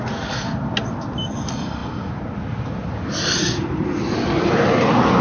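Wind rumbling on the microphone over outdoor hum, with two faint short beeps from a paint thickness gauge about a second and a half apart and a brief hiss a little past halfway.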